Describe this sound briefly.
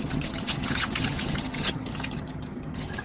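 Hands unpacking a typewriter ribbon spool from its tin.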